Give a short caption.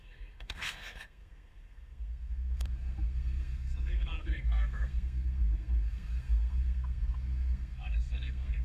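A boat's 115 hp outboard motor running steadily under way.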